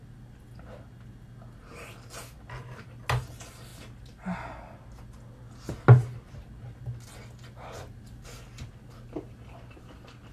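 A person chewing a mouthful of fish cake, breathing audibly between chews, with a few soft clicks and knocks; the loudest knock comes a little past the middle. A low steady hum sits underneath.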